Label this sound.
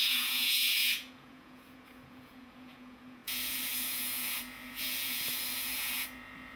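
airbrush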